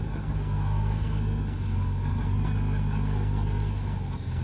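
Heavy diesel engine of a backhoe loader, tractor or dump truck running steadily at constant speed.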